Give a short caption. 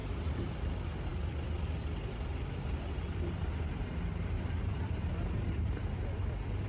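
Road traffic running in a queue of cars on a busy city street.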